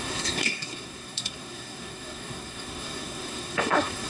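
Light metallic clicks and knocks of small turbocharger parts being handled on a workbench: one sharp click about half a second in, then quiet, then a short cluster of clicks and knocks near the end.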